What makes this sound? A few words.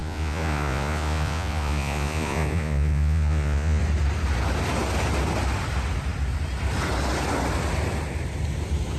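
ocean waves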